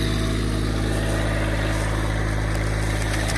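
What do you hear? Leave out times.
Massey Ferguson GC1723E subcompact tractor's three-cylinder diesel engine running steadily.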